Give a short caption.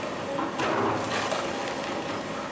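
Hydraulic excavator's bucket breaking into a large packed-snow sculpture.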